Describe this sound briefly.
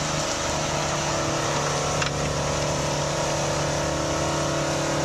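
A truck-mounted rotary broom sweeping snow with a steady hiss over its truck's engine.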